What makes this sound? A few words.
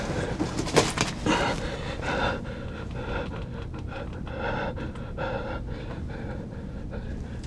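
breathing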